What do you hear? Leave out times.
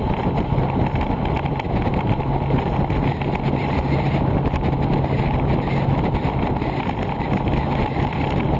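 Vehicle cruising along a road: a steady low engine drone under loud, continuous wind noise on the microphone.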